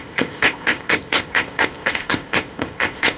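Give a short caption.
Flint being knapped with an antler hammer to flatten the underside of an adze blank.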